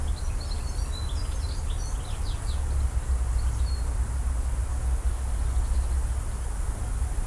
Tempelhofer Feld, Berlin, Deutschland - quiet summer morning with helicopter
revisiting the poplar trees on former Tempelhof airfield. hot and quiet summer morning, crickets in the high grass, no wind, the slowly increasing deep drone of an approaching helicopter hits my microphones.
(Sony PCM D50, DPA4060)
27 July 2013, 09:50